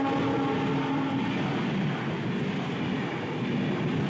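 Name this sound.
train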